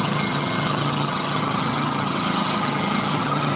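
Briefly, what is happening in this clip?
Vari two-wheel tractor's engine running steadily as it pulls a tine cultivator through the soil of the bed.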